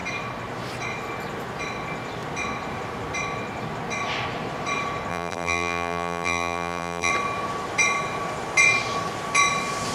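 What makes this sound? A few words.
train bell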